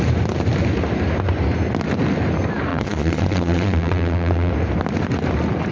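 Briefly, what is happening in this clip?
Large fireworks display: aerial shells bursting in a dense, unbroken barrage of overlapping bangs and crackle over a deep rumble.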